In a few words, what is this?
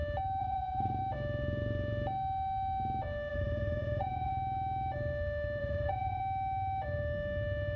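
crossing alarm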